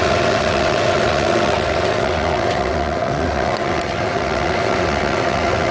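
File server running with its cooling fans and many spinning IDE hard drives: a steady whirring hum with several held tones, a low throb pulsing at an even rhythm, and a few faint clicks, while the drives are busy formatting a RAID array.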